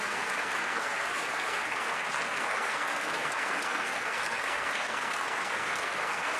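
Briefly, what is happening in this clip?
Audience applauding steadily after a live orchestral and vocal performance.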